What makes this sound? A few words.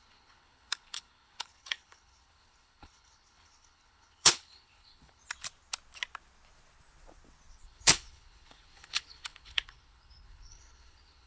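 air rifle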